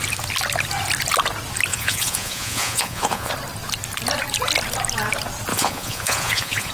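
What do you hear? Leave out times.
Water splashing and dripping as hands rinse cow brains in a plastic basin of water.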